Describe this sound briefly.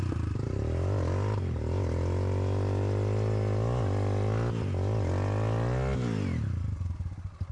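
Enduro dirt bike engine running at low revs.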